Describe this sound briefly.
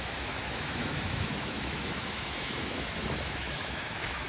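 City street in the rain.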